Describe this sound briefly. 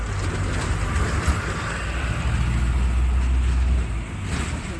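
A moving road vehicle heard from inside.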